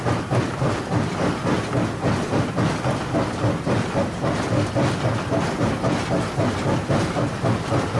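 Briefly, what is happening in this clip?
China Railways JS class 2-8-2 steam locomotive heard from inside its cab.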